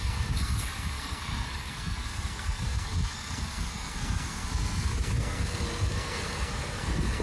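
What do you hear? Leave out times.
Diesel engine of heavy earthmoving machinery running, a low rumble that rises and falls in loudness.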